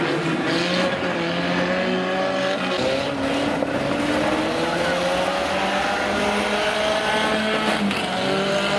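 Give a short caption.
Several banger race cars' engines revving, their pitch rising and falling, with tyres skidding on the loose track and scattered sharp knocks of metal contact.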